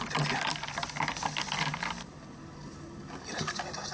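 Ice cubes clinking and rattling against a glass tumbler as an iced milky drink is stirred with a stick: a rapid clatter that stops about two seconds in, then a few faint clinks near the end.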